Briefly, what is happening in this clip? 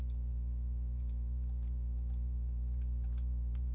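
Steady electrical mains hum with faint, irregular computer mouse clicks, the clicks of placing line points in a CAD sketch.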